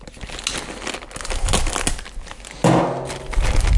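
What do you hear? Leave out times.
Plastic parts packaging crinkling and crackling as it is opened by hand, with many scattered sharp crackles and a few dull handling thumps.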